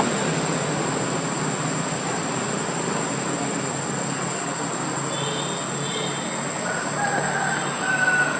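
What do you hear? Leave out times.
Forest insects keep up a steady high-pitched drone like crickets, over a background hiss.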